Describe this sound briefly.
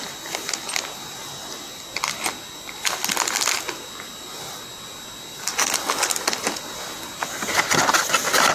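A clear plastic parts bag crinkling as it is handled, in several short bursts.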